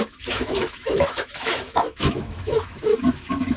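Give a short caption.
Water poured from a plastic cup splashing over a wet puppy and into a bathtub, in a run of repeated pours.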